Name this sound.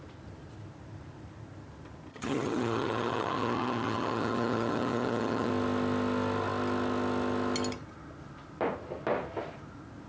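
alarm clock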